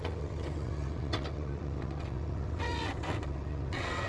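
JCB 3DX backhoe loader's diesel engine running steadily while the backhoe bucket digs into soil. A few short creaks and squeals from the working arm come about three and four seconds in.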